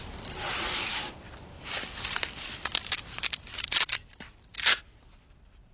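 Hook-and-loop closure on a black nylon pouch being pulled open. There is a ripping burst about half a second in, then a run of short crackling rips and clicks, and one last short rip just after five seconds.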